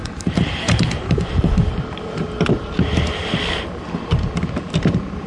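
Irregular light taps and low thuds on a fiberglass boat deck, from a small sheepshead flopping about after being landed.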